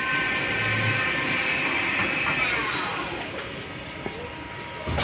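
CNC lathe drilling a through-hole in extruded rod stock under coolant spray, a steady machining noise with several held tones. About two and a half seconds in, the tones glide downward as the spindle slows at the end of the drilling step, and a short loud burst of noise comes near the end.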